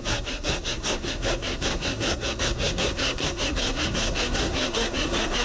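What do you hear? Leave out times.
Breath of fire: a rapid, evenly paced run of short forceful sniffs and exhalations through the nose, a kundalini breathing exercise.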